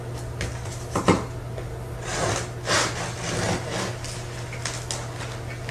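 A knife sawing through a freshly baked, crusty baguette on a paper-covered board, giving a few short scraping crackles, over a low steady hum.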